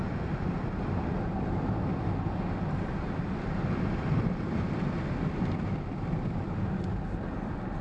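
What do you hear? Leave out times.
Steady tyre and engine noise of a car driving along a winding paved road, heard from inside the cabin, with a few faint clicks.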